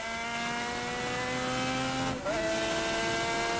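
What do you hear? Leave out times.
BRM P160 Formula One car's V12 engine at high revs, its note climbing steadily.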